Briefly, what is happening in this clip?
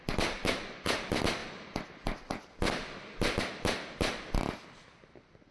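Pyromax Virus 54-shot firework cake firing its shots in quick succession.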